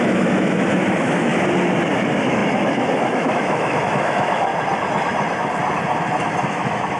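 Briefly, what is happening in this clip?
British Rail Class 37 diesel locomotive and its train passing.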